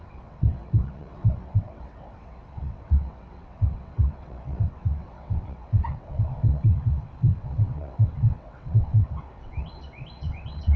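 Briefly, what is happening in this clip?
Dry-erase marker writing on a whiteboard.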